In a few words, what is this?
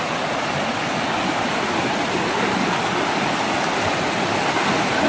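river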